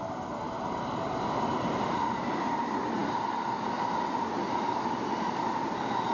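JR West electric commuter train running along the station platform: a steady rolling rumble that grows louder over the first couple of seconds as it draws near, with a steady high whine through it.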